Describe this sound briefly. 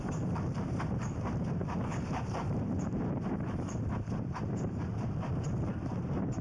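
Steam locomotive working at the head of the train, its exhaust beats coming in a steady rhythm over the continuous rumble of the carriages' wheels on the rails, heard from an open carriage window.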